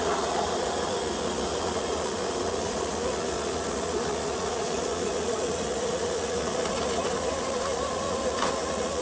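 Forestry harvester's diesel engine and hydraulics working under load, a steady run with a wavering whine over the low engine note. One sharp click comes near the end.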